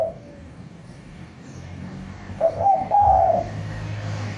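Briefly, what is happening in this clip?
Spotted dove (Javan derkuku) calling.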